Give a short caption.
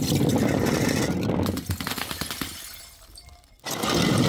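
A run of bottles and jars dropped from a height smashing on a board and paving.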